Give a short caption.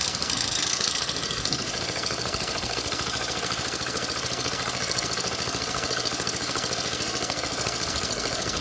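1976 Rover Prince 19 rotary lawn mower's single-cylinder engine running just after a cold start from long storage.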